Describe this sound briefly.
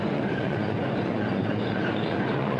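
Steady loud din of street traffic and a train running on the elevated railway overhead.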